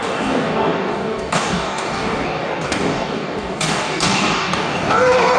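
Badminton rally: sharp hits of rackets striking the shuttlecock, irregularly a second or so apart, with the reverberation of a large sports hall. Near the end a louder, held squeal lasts about a second.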